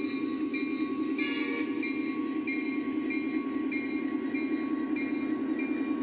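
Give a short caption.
Lionel O scale EMD SD70ACE model diesel locomotive running, its onboard sound system playing a steady diesel engine drone.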